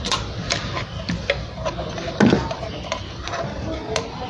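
Handling noise: irregular light clicks and knocks on a wooden tabletop as a soldering iron and solder wire are brought to a small DC motor's terminal, with one heavier knock about halfway through.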